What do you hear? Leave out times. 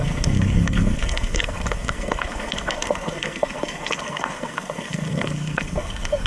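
Underwater noise picked up by a submerged camera.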